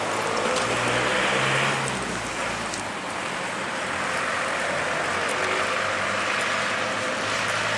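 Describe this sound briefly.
Road traffic hum.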